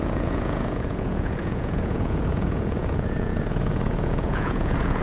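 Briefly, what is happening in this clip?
Paramotor engine and propeller running.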